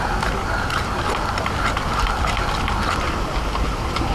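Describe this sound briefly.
Wire whisk clicking and scraping irregularly against a stainless-steel bowl while thick cake batter is stirred, with milk being whisked in.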